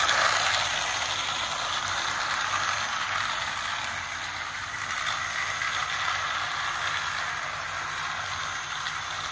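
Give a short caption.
Battery-powered toy train running on plastic track with a steady rattling whir.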